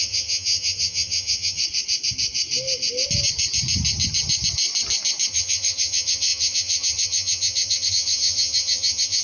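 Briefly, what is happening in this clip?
Cicadas singing.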